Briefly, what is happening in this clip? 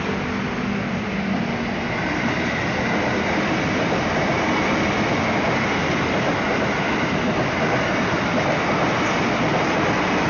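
Electric commuter train (KRL Commuter Line EMU) running under power.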